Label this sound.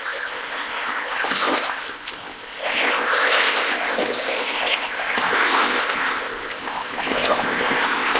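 sea waves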